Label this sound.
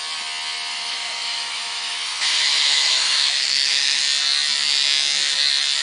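hair clippers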